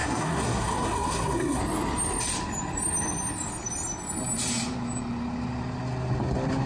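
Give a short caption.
Heil PowerTrack rear-loader garbage truck on a Freightliner M2 chassis, its diesel engine running.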